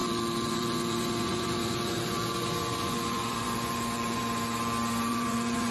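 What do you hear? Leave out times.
Hydraulic scrap aluminum baler's power unit running: a steady electric-motor and pump hum holding several fixed tones.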